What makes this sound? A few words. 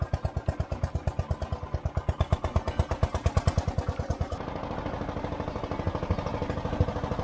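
engine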